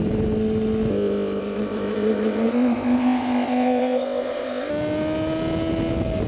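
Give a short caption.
BMW S1000RR superbike's inline-four engine at race speed, heard from an onboard camera.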